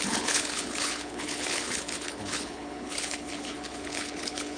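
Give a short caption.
Thin plastic courier bag crinkling and rustling in an irregular run of crackles as it is handled and pulled about.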